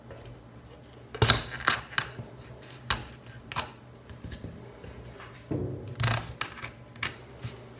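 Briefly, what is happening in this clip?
Metal tongs clicking and tapping against a steel cold-plate pan and a paper cup as rolled ice cream is lifted into the cup: scattered sharp clicks.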